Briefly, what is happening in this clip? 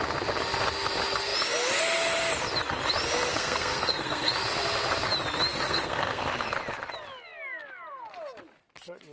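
RC airplane's electric motor and propeller, recorded from a camera on board, running on the ground as it taxis.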